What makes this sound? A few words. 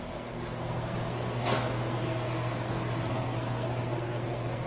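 room tone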